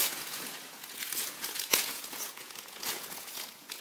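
Wrapping paper being torn and crumpled by hand as a gift is unwrapped, with a sharp click about two seconds in.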